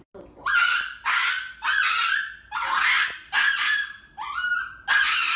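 Small dog screaming as it is injected: seven loud, high yelping cries in quick succession, each about half a second long, one of them rising in pitch.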